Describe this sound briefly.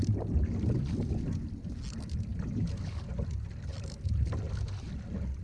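Single-blade paddle strokes driving a narrow racing canoe.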